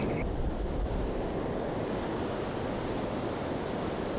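Ocean surf washing steadily up a sandy beach, with some wind on the microphone.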